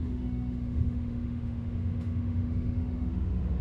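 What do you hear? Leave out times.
Moving bus heard from inside: a steady engine and drivetrain hum over a low road rumble.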